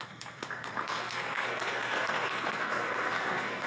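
Audience applauding: a few separate claps at first, quickly filling out into steady applause that eases off near the end.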